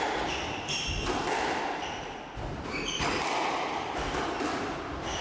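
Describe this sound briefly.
A squash rally: the ball is struck by rackets and thuds off the walls again and again, with short high squeaks from shoes on the wooden court floor.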